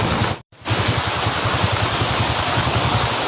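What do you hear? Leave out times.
Heavy rain pouring down as a steady hiss on flooded streets.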